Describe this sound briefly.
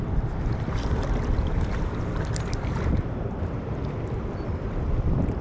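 Steady rushing of water below a spillway, heaviest in the low end, with a few faint clicks.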